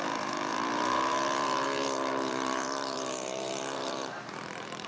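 Small model-airplane engine running at high revs: its note dips and rises in the first second, then slowly sags in pitch. It stops about four seconds in as the model noses over on the runway.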